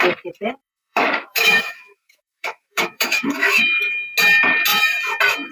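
Metal spoon knocking and scraping against a metal kadai while greens and potato are stirred. It comes in short bouts with pauses between, and some knocks leave the pan ringing briefly.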